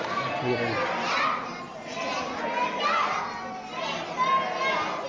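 A group of young children's high voices talking and calling out over one another.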